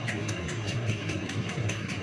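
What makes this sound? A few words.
spoon in bowl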